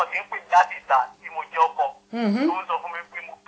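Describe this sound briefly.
Speech: a voice talking over a telephone line, with a steady low hum underneath.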